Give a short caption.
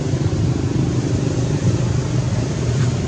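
Steady low rumble of motor vehicle engines idling and passing.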